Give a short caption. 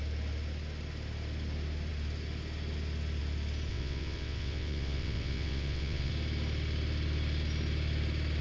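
John Deere 420 garden tractor's two-cylinder Onan engine running steadily, getting louder as the tractor drives up close.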